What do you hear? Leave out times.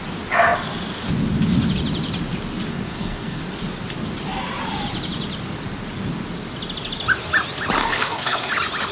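Outdoor summer ambience of a steady high chirring of insects, with a few short bird calls.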